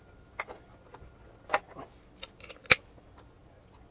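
Sharp metal clicks and ticks of a torque wrench on the 10 mm bolts of an engine's water inlet housing as they are tightened to 80 inch-pounds, scattered irregularly, with the loudest single click about three seconds in.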